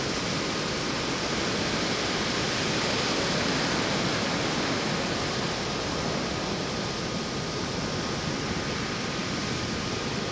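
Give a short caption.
Heavy surf breaking and washing up the beach, a steady roar of water.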